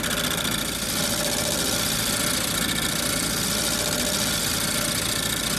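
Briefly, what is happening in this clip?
A freshly sharpened bowl gouge taking a fine, thin shearing cut on the outside of a natural-edge pear bowl spinning on a lathe at 1,000 RPM: a steady hiss of wood being cut, over the lathe running.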